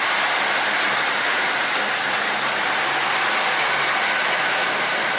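KiHa 85 series diesel railcars' Cummins engines running at full throttle as the train pulls past, a loud steady engine drone with rushing wheel and rail noise.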